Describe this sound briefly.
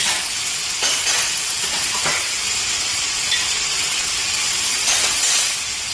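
Skin-on chicken pieces sizzling steadily in a cast-iron skillet.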